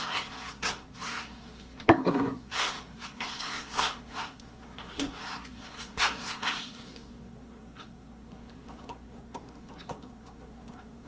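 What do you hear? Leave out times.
Tools and wood being handled at a wood lathe.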